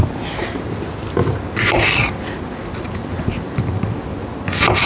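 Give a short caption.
Small knife slicing blueberries on a wooden cutting board.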